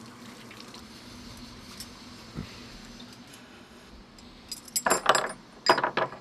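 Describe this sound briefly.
Water running from an outdoor standpipe tap.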